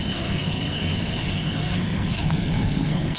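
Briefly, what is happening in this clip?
A high jumper landing on a thick mattress used as a landing pad.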